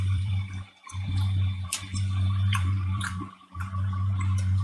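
Sparse faint clicks and crinkles from a plastic bag of Drumstick Squashies sweets being handled, over a low steady hum that drops out briefly a few times.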